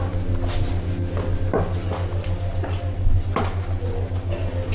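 Three sharp knocks about two seconds apart, each with a brief ring, over a steady low hum.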